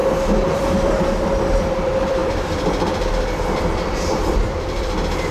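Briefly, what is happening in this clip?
Docklands Light Railway train running between stations, heard from on board: a steady rumble with a held whine and occasional wheel clicks over the rail joints.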